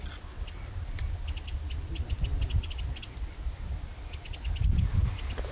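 Teal drakes calling with short, high whistled notes, given in quick clusters of a few at a time. Underneath is a low wind rumble on the microphone, with a loud gust about five seconds in.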